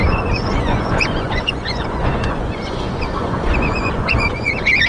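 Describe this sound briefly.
African wild dogs twittering: many short, high, bird-like chirps overlapping as the pack greets one another, over a steady low background rumble.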